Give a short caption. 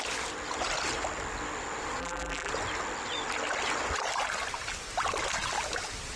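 Wading through a shallow stream in rubber waders.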